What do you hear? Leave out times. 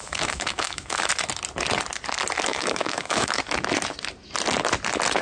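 Clear plastic bag crinkling and rustling in irregular bursts, with soft crunching, as a hand packs moist peat moss into it around a branch to build an air layer.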